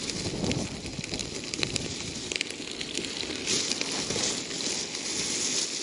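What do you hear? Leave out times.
Pieces of pork rib sizzling and crackling as they fry in hot oil with onions in a kazan, with a plastic bag rustling as more pieces are taken out.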